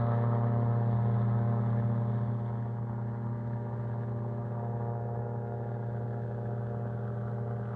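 Stratus IIB microlight's engine, heard from the ground as a steady drone while the aircraft flies away after take-off. It fades over the first few seconds, then holds faint and even.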